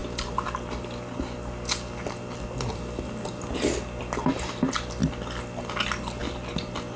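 Chewing and biting into crunchy fried food, a string of irregular crisp crunches, with sharper ones about two seconds in, several between four and a half and five and a half seconds, and one just before the end.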